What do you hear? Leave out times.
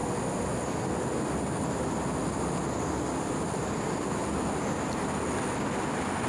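Steady outdoor ambience: a broad, even rushing hum with high insects chirring over it, one high note pulsing in short repeats.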